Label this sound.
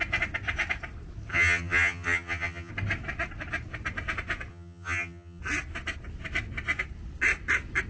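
duck call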